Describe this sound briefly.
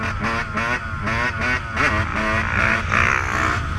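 Dirt bike engine running hard under load, its pitch climbing and dropping again and again as it is revved and shifted through the gears.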